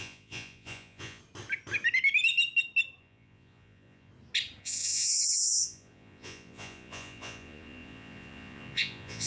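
Orange-headed thrush singing: a run of quick clicking notes speeds up into a loud, fast rising trill. Harsh, high rasping phrases follow, one about four and a half seconds in and another near the end.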